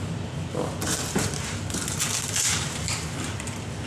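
A few light taps and knocks, irregularly spaced, from things being handled on a kitchen counter.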